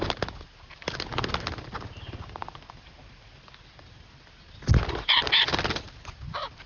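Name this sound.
parakeet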